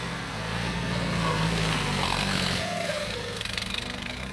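Modified off-road 4x4's engine running under load as it pulls through a muddy rut, growing louder about one and a half seconds in, with added hiss at its loudest.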